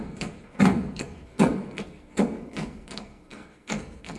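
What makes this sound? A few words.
footsteps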